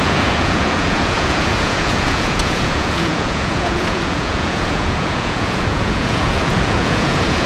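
Steady sea surf washing onto a sandy beach, mixed with wind rumbling on the microphone.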